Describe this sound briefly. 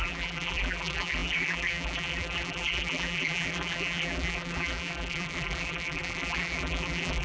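A flock of young chicks peeping continuously, a dense chorus of many short high chirps.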